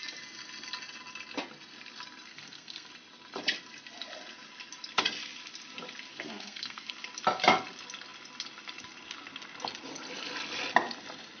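Boiled eggs sizzling as they fry in a little hot ghee or oil in a pan, with a utensil stirring and turning them. The utensil knocks sharply against the pan about five times, loudest about seven and a half seconds in.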